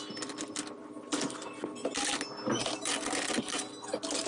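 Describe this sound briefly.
Metal tongs clicking and scraping against a perforated stainless steel steamer basket as steamed crab legs are lifted out, in a run of irregular light clatters.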